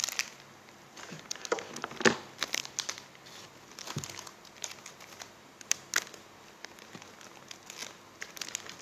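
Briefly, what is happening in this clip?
Plastic cracker packets crinkling as hands handle and press them, on and off, with a few sharper crackles.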